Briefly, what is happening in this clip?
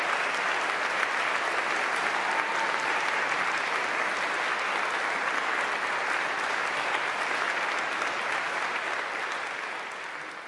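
Audience applauding.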